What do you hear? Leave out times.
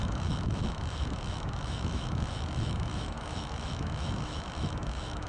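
Wind rumbling on an unattended microphone outdoors, under a steady hiss.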